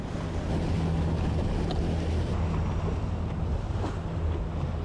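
Outboard motor running with a steady low hum while the wake churns behind the boat, with wind buffeting the microphone.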